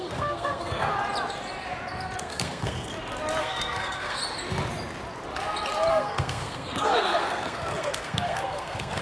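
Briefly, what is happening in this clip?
Indoor volleyball rally in a large hall: players and spectators shouting and calling out indistinctly.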